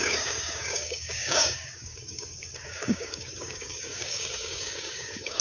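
Chicken korma simmering in a metal pot over an open wood fire, a faint steady hiss with a few scattered clicks. A steel ladle stirs and scrapes against the pot in the first couple of seconds.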